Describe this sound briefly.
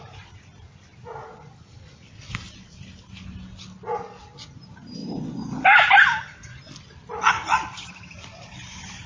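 Scottish terrier barking off and on: a few short barks.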